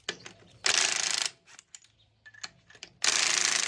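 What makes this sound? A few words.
impact wrench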